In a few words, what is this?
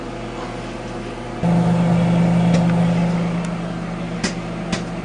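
microwave oven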